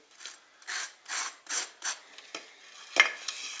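Knife spreading soft butter across a slice of crisp toast: about five short scraping strokes, two to three a second, then a sharper knock a little past three seconds in.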